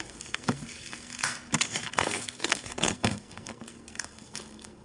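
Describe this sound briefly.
Handling noise close to the microphone: irregular crinkling and rustling with many scattered sharp taps and clicks.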